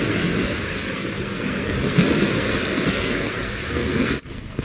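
Steady rushing wind noise, with uneven low buffeting on the microphone. It cuts off suddenly near the end.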